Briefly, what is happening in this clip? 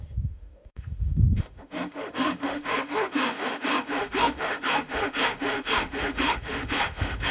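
Handsaw cutting through a wooden board.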